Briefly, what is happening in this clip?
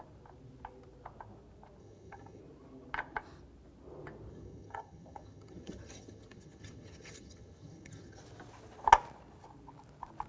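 Scattered light clicks and taps over faint handling noise as a camshaft position sensor is worked by hand into its mounting hole deep in the engine bay.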